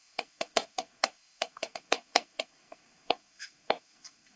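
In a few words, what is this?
stylus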